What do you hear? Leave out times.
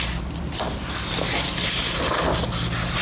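Paper rustling and a few sharp clicks as a printed booklet is handled and its page turned, over a low steady hum.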